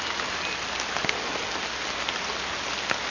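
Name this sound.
rain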